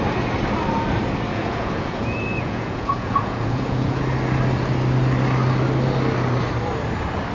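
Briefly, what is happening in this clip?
Steady outdoor rumble of distant engines.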